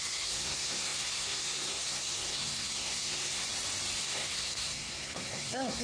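Sliced onions sizzling in hot oil in a frying pan, stirred with a spatula with occasional light scrapes. The sizzle eases a little about four and a half seconds in.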